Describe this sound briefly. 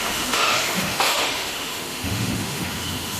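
Steady noisy hum of a running induction bar-end heating machine.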